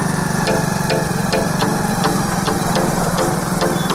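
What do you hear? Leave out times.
Motorcycle engine running steadily under way.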